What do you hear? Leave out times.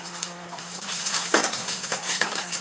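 Food-stall clatter of ceramic bowls, a ladle and stainless-steel pots knocking and scraping together: many sharp clinks over a steady low hum.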